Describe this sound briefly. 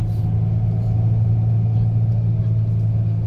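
Scania K400EB tour coach's engine droning steadily while driving, heard inside the passenger cabin.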